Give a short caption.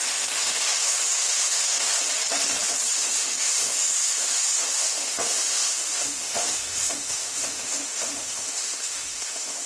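Moong dal halwa frying in a nonstick pan and sizzling hard just after hot water has been added; the sizzle gradually eases as the water cooks off. A wooden spatula stirs through it, with a few sharp knocks against the pan.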